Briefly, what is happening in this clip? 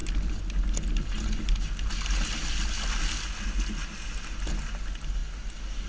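Subaru XV driving along a dirt track, heard from a camera mounted low by the front wheel: a steady heavy rumble of wind on the microphone and tyres on dirt.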